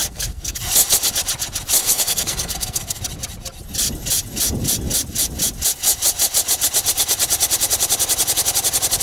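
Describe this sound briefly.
Homemade steam motorcycle engine warming up on its stand.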